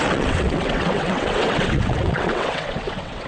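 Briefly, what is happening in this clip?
Stream water running and splashing.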